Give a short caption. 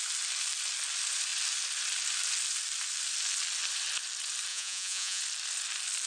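Sliced bacon and chopped Japanese long onions (naga-negi) sizzling in butter in a cast-iron skillet, a steady frying hiss. A couple of faint taps come from stirring the pan.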